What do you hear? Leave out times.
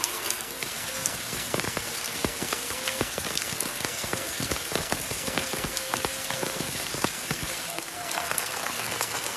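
Steady rain falling.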